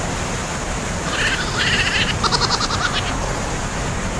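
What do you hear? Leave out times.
Steady rushing of a glacier-fed waterfall plunging through the rock chasm inside the mountain.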